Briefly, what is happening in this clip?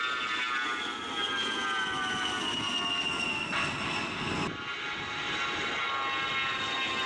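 Twin General Electric TF34 turbofans of departing Fairchild A-10 Thunderbolt IIs, a loud jet whine of several stacked tones sliding slowly down in pitch as each jet climbs past and away.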